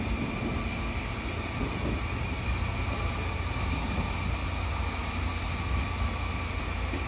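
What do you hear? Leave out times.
Electric commuter train running slowly along the tracks: a steady low rumble of wheels on rail.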